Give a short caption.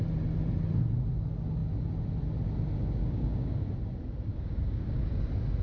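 Road noise inside a car's cabin at highway speed: a steady low rumble of tyres and engine.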